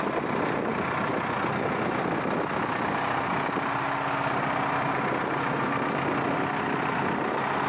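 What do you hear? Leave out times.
Diesel engine of a Liebherr A900C wheeled excavator running steadily at idle, heard up close.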